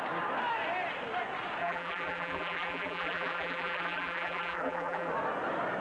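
Studio audience laughing and applauding, a dense continuous crowd noise with a slight dip about five seconds in.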